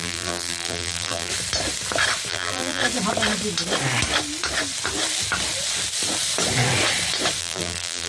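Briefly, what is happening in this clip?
Spice paste sizzling in hot oil in a steel wok while a metal ladle stirs it, scraping and clinking against the pan many times. This is the masala being fried.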